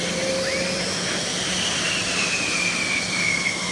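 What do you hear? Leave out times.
F-16 Fighting Falcon jets taxiing, their single turbofan engines running at taxi power: a loud, steady jet whine over a low hum.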